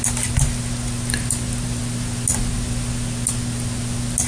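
Computer mouse clicks, sharp and scattered at roughly one a second, over a steady low electrical hum.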